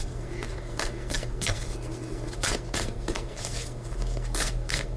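A deck of oracle cards being shuffled and handled: a scatter of faint, quick card flicks and taps at uneven intervals.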